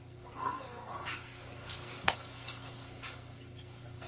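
A baby's brief high-pitched vocal sound, its pitch bending up and down, about half a second in, then a single sharp click about two seconds in, over a steady low hum.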